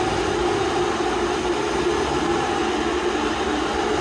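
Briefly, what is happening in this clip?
Electric kettle heating toward the boil, a steady rushing hiss.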